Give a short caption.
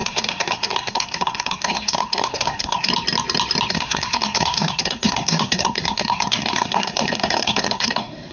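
Metal teaspoon beating egg yolk and sugar by hand in a small ceramic cup: a few separate clinks of the spoon against the cup.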